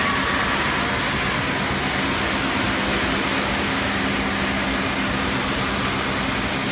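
Chewy candy production line running: a steady machine hum with a low, even drone from the extruder, rope-sizing rollers and conveyor.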